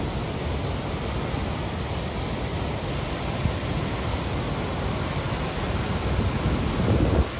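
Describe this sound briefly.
Large waterfall rushing steadily, a dense wash of water noise, with wind buffeting the microphone.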